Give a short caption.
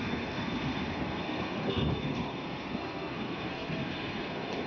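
Steady road traffic noise from cars and trucks moving slowly along a highway.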